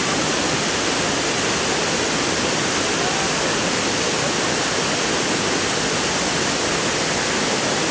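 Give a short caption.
Steady, loud rushing of water, even and unbroken throughout.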